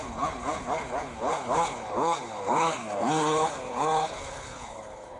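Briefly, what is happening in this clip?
Small two-stroke petrol engine of a large-scale FG Modellsport 2WD RC car running at varying throttle.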